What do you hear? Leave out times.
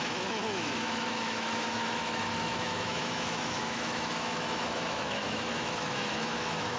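Hummer H1 engine running hard at a steady pitch as the truck pushes through deep snow.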